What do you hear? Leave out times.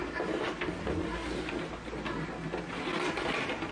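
Plastic clicks and knocks of an HP DeskJet 3750 printer being handled: its covers and trays moved and the body shifted on the table.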